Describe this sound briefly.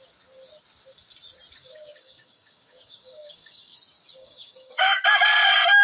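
Rooster crowing.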